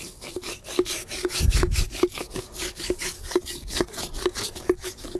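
An improvised wooden scraper rubbing and scraping inside the wooden bore of a sweet gum mortar in quick repeated strokes, knocking down the carbon buildup left by firing.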